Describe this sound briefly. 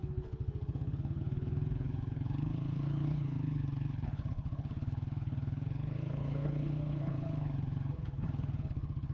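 A small engine, motorcycle-like, running with a fast, even pulse.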